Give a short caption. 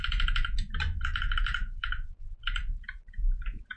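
Typing on a computer keyboard.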